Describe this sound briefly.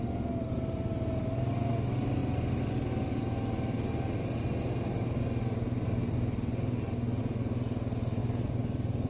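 Single-cylinder four-stroke ATV engine running steadily at trail speed while riding a dirt trail.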